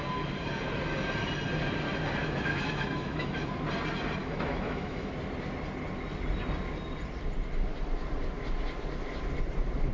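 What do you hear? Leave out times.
Small diesel switcher locomotive running and rolling slowly over track switches.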